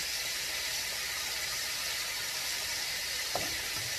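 Breaded chicken legs deep-frying in hot oil in a cast-iron skillet: a steady sizzle, with a single light tap near the end.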